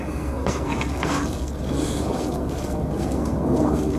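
Wooden spoon stirring and scraping rice in a hot stone bowl of dolsot bibimbap, with two sharp clicks of the spoon against the bowl in the first second.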